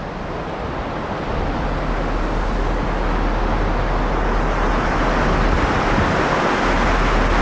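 Wind buffeting the camera's microphone: a steady rushing noise with a deep rumble, growing gradually louder.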